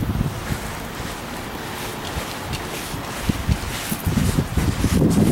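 Wind buffeting the camera's microphone outdoors, an uneven low rumble that grows louder in the last second or so.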